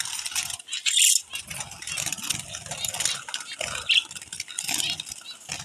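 Wire bird cage rattling and clinking irregularly as hands reach in to catch finches, louder about a second in.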